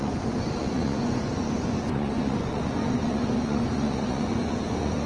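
A steady low machine hum over a constant wash of background noise, with the hum breaking off briefly twice.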